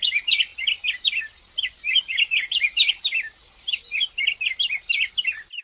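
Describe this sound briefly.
Recorded bird songs in sequence. First a veery sings descending, spiralling phrases.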